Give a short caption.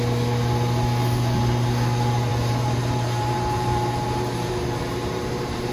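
Steady electric fan motor hum: a low drone with several fixed higher tones above it. Two faint clicks come late on.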